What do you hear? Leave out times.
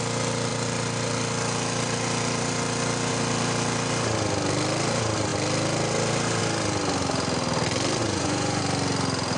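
Small lawn mower engine running with its air filter off.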